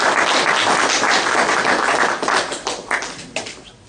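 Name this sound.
applause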